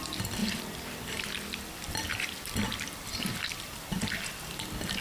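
Wet squishing and irregular soft clicks of raw peeled shrimp being mixed and coated with a ground ginger, garlic and salt paste.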